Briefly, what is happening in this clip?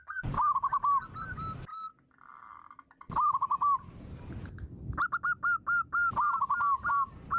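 Female zebra dove (perkutut) calling: runs of quick, short cooing notes repeated in series, broken by brief pauses, with a longer quiet gap early on.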